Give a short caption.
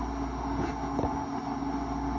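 Steady hum and whine.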